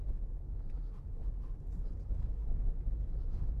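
Steady low rumble of a car driving slowly, heard from inside the cabin: engine and tyres on a rough road surface.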